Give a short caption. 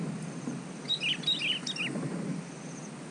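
Bulbuls calling.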